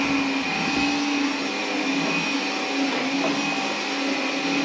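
Vacuum cleaner motor running steadily, a constant hum with a high whine over it.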